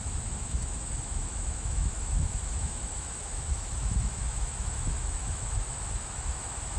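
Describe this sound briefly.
Summer insect chorus, a steady high-pitched drone with no break, over an uneven low rumble of wind on the microphone.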